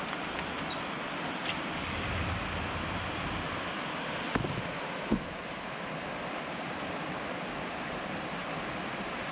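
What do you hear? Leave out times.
Steady rushing of flowing river water, an even unbroken hiss.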